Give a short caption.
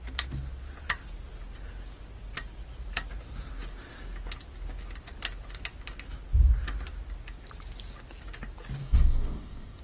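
Scattered small metallic clicks and ticks as the cam chain tensioner cover bolts on a BMW K1600 engine are spun out by hand.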